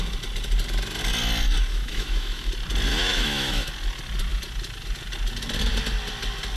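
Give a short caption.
Dirt bike engine running and revving in irregular bursts as a rider climbs a rocky slope, with a steady low rumble underneath.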